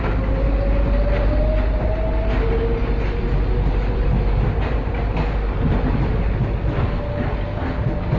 Zuoying Station, Kaohsiung City - Walking in the station
Walking from the station platform, Walking to the station exit direction
15 May, 10:48